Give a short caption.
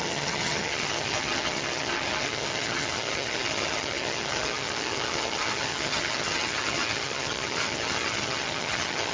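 Bottle-cap inspection machine with a vacuum conveyor running: a steady, loud whirring rush of its vacuum blower and drive motors.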